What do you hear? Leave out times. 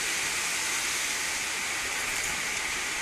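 A steady hiss of noise with no clear bird calls.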